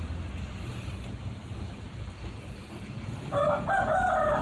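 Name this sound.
rooster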